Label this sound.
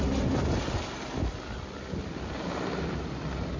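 helicopter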